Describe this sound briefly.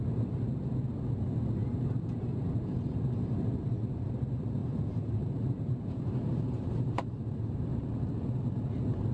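Steady low cabin roar of an Airbus A350-900 in the climb, its Rolls-Royce Trent XWB engines and the airflow heard from a window seat inside the cabin.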